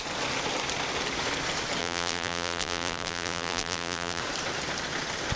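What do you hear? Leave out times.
Heavy hail mixed with pouring rain pelting corrugated roofing sheets and the ground.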